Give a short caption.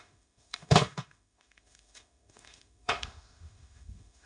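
Metal cooking pot and lid being handled: scattered clicks and knocks.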